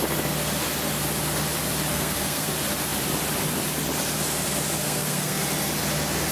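Suzuki outboard motor running steadily at speed with a low hum, under the loud, even rush of the churning wake and spray behind the boat.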